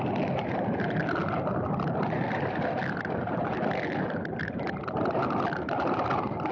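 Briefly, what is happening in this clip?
Steady rush of wind buffeting a camera mounted on a moving vehicle, with road noise underneath and faint whistles that rise and fall at times.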